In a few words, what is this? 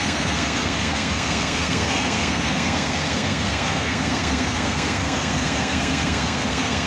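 freight train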